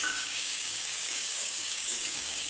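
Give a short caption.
Chopped tomatoes sizzling in hot oil in a steel kadhai with fried onions.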